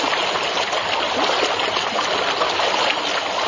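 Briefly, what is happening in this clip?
Steady rush of flowing water from a mountain stream.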